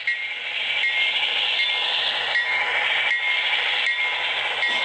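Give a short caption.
HO-scale model train rolling past close by: a steady whir of wheels and drives on metal rail.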